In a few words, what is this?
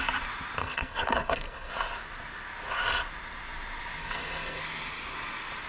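handling noise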